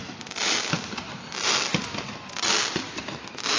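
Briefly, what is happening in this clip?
Fireworks display going off in a steady barrage.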